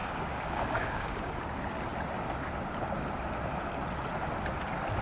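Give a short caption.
Shallow sea water washing among rocks: a steady, even hiss, with a few faint clicks scattered through it.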